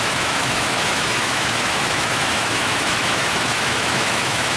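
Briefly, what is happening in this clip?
Steady rain falling, an even hiss with occasional sharper drop ticks.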